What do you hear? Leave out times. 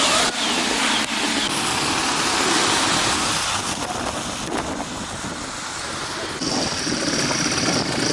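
Loud storm wind and rain from hurricane footage, in a run of short clips whose sound changes at each cut, with people's voices at times.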